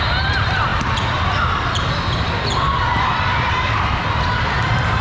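Basketballs bouncing on a hardwood court inside a large, echoing hall, with a steady din of many voices and a few short high squeaks.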